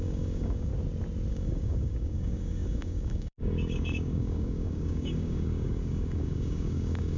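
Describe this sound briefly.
Motorcycle engine running at riding speed, with a steady drone whose pitch rises and falls slightly as the throttle changes, over rushing air noise.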